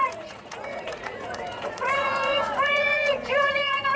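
Rally crowd chanting, led by one loud, high-pitched voice close to the microphone, in long held syllables; the chant is quieter for the first couple of seconds and picks up about halfway through.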